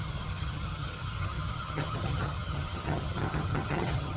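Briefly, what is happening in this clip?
Gas burner hissing steadily under a wok being seasoned.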